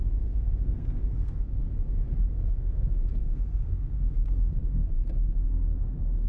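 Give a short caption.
Car driving, heard from inside the cabin.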